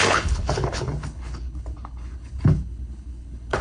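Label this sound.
playing cards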